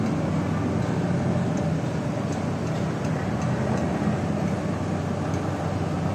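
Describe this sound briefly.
Sany rotary piling rig drilling a bore pile: its engine and hydraulic rotary drive run steadily under load as the kelly bar turns down into the cased hole, with scattered light clicks and knocks over the heavy mechanical noise.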